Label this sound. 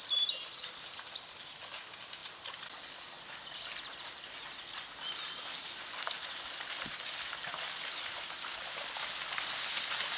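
birds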